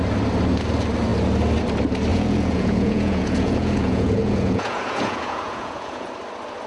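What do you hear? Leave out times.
Road vehicle noise.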